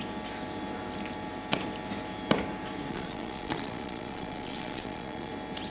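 Steady low electrical hum from a public-address system between announcements, with a few faint sharp clicks, the clearest about two and a half seconds in.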